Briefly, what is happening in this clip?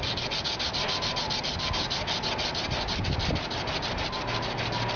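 Hand-sanding the edges of a knife blank's handle clamped in a vise, smoothing them off.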